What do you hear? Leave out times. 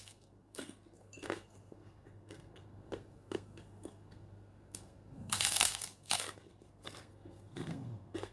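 Close-up crunching and chewing of a white Indonesian krupuk cracker.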